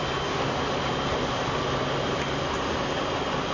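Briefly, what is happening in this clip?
JR East E721-500 series electric train, with Mitsubishi IGBT-VVVF traction equipment, running at speed, heard from inside the car: a steady rumble of wheels on rail with a faint high whine and a few light clicks.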